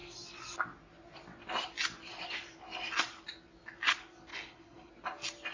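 A bonti (curved Bengali cutting blade) slicing through firm green gourd, about ten crisp cuts at irregular spacing, the loudest about three seconds in.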